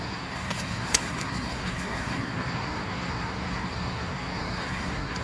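Steady low outdoor background rumble, with two short sharp clicks about a second in.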